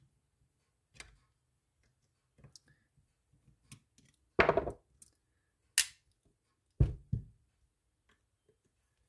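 Screwdriver working the screws out of a Penn Senator II conventional reel's metal frame: scattered small clicks of the tip and turning, with a few sharper knocks about four and a half, five and a half and six and a half seconds in as the tool and reel are handled.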